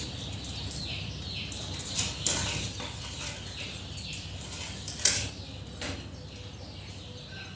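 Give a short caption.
Kittens eating and drinking from glass cups on a bare tiled floor: scattered sharp clicks and taps.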